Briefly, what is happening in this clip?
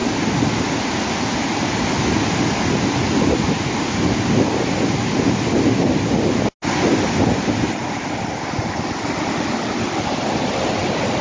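Hillside stream in flash flood.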